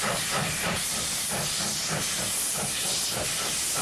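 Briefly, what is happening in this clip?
Steam locomotive working, with regular exhaust chuffs and loud hissing steam.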